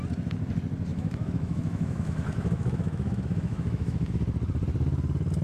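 Sea wind buffeting the microphone: a loud, unsteady low rumble.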